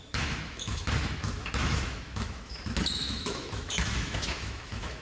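Basketball bouncing on a hardwood gym floor during a pickup game, with repeated sharp thuds and footfalls echoing in a large sports hall, and a short high squeak about three seconds in.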